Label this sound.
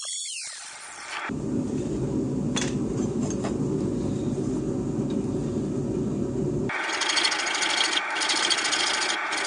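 file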